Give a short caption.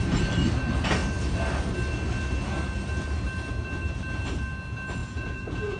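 Freight train cars rolling past.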